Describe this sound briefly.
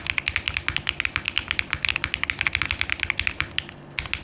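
Typing on a Dots87 mechanical keyboard with Briny switches, a PC plate and GMK Oblivion keycaps: a fast, continuous stream of keystroke clacks.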